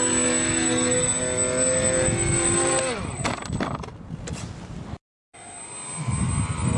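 Twin 2212 brushless electric motors with pusher propellers on a foam RC plane, running with a steady whine that falls in pitch about three seconds in as the motors spin down at the crash. After a brief dropout comes rough rustling noise with no motor tone.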